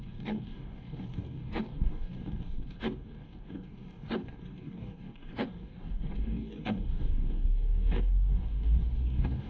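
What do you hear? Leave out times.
Inside a car driving on a wet road in the rain: a steady low rumble of engine and tyres on wet tarmac.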